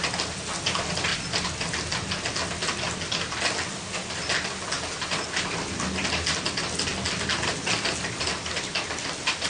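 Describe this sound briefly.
Rain falling steadily, a dense patter of drops.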